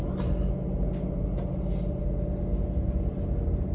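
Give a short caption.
Tyne and Wear Metro train running, heard from inside the front car as a steady low rumble.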